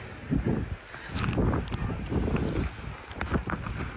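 Blizzard wind buffeting the phone's microphone in gusts that swell and fall, with a few short sharp ticks from handling the phone.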